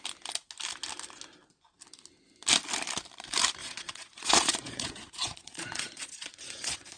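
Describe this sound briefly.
Plastic shrink wrap and foil trading-card packs crinkling and tearing as a blaster box of cards is unwrapped and a pack is ripped open.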